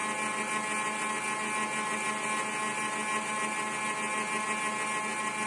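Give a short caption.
CNC spindle with a 6 mm two-flute spiral flat-end mill running steadily and cutting a turning wooden blank, a steady whine with several pitched tones over a rushing noise.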